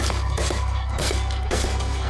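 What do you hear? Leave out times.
Irregular gunfire from several shooters on a firing range.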